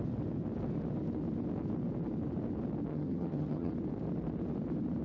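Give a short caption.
Steady rumble of a Boeing 737's jet engines and airflow, heard from inside the passenger cabin as the plane taxis.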